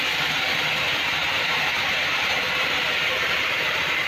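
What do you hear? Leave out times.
Vertical band sawmill running steadily, its blade ripping lengthwise through a mahogany log under the hum of the drive motor.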